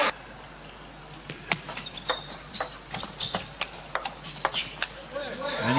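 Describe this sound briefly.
Table tennis rallies: the celluloid ball clicking sharply and irregularly off the bats and the table.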